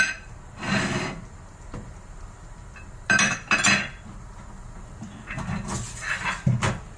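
Ceramic plates and dishes being handled at a kitchen sink, clinking and knocking together. There is a sharp ringing clink just after the start and two more about three and three and a half seconds in.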